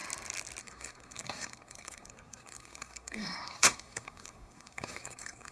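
Plastic packaging of an inflatable swim ring crinkling and tearing as it is opened by hand, with a sharp snap about three and a half seconds in, the loudest moment.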